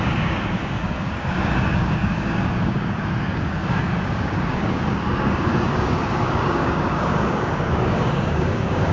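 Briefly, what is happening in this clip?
Boeing 737 twin jet engines running at low taxi thrust, a steady whine and rumble as the airliner taxis and turns around on the runway.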